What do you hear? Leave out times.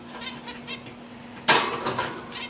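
Zebra finches calling: short, nasal, pitched calls at irregular intervals, a few louder than the rest, over a steady low hum.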